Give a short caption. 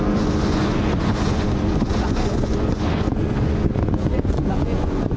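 Jet ski engine running steadily under way, with wind buffeting the microphone and water rushing past the hull.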